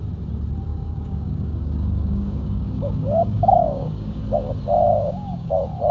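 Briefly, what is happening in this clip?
Spotted dove (tekukur) cooing in repeated short phrases.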